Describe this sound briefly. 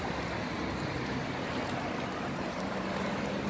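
Road traffic on a city street: a steady wash of car engines and tyres passing.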